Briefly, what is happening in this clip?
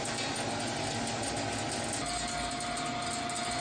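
Hankook CNC lathe turning a large steel spindle with a carbide insert under flood coolant: the machine's steady running and the hiss of the cut.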